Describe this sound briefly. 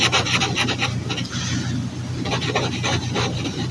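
Sharpie permanent marker tip rubbing and scratching on paper in quick short strokes as a pattern is inked in, with brief pauses between bursts of strokes.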